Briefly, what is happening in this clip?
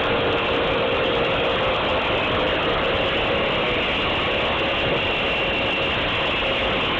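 A motor runs steadily with a constant whine while the wreck is winched onto a flatbed by cable.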